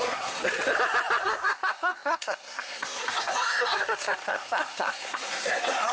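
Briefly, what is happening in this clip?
Splashing water.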